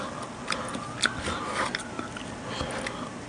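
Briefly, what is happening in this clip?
A person chewing and biting hot pot food such as noodles.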